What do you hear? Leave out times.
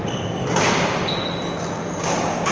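Badminton doubles play: sharp racket strikes on the shuttlecock at irregular intervals, mixed with short squeaks of court shoes on the floor, all echoing in a large sports hall.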